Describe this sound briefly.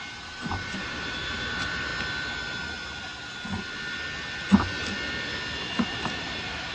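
Chisel pushed by hand through wood, paring out a notch, with about seven sharp cracks and knocks as chips break away.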